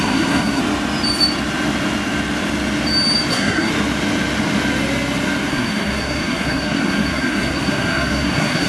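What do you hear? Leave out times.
Diesel engine of a heavy road-construction machine running steadily at working speed, a constant low rumble and hum with no pauses.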